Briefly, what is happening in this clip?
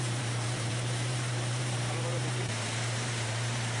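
Motorboat engine running steadily at cruising speed, a low hum with a rushing hiss of water over it.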